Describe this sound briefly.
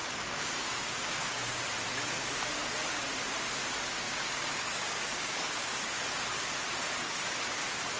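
Steady rush of water churning and splashing in a koi pond, from water welling up at the surface.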